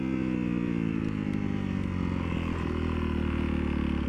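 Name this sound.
motorcycle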